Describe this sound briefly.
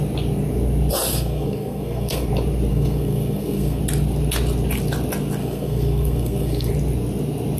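Close-miked chewing of spicy cheese-covered noodles and chewy rice cakes: soft wet mouth clicks throughout, with a few sharper, louder clicks now and then, over a steady low hum.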